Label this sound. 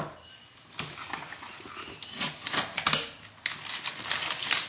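paper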